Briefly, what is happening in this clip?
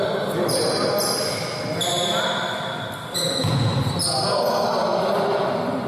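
A basketball bouncing again and again on a hardwood gym floor during play, mixed with players' shouts and calls. Everything echoes in a large hall.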